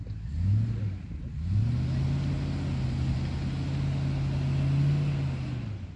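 Range Rover Classic's 3.9-litre V8 engine revving while the vehicle crawls over soft off-road ground: a short rev about half a second in, then a longer rev that holds steady for about four seconds and eases off near the end.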